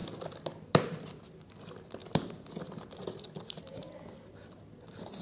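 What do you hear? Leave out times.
A small cardboard box being opened by hand: flaps and the inner cardboard tray rustle and scrape.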